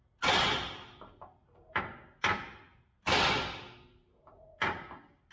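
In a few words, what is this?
hammer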